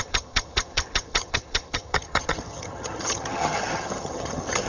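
A steady rapid clicking, about five clicks a second, stops about two and a half seconds in. Tall grass then rustles and swishes as a person pushes through it. The clicking comes back near the end.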